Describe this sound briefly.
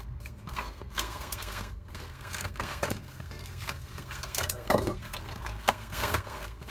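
Utility knife cutting open a cardboard box, with irregular scraping and tearing strokes and the cardboard being handled.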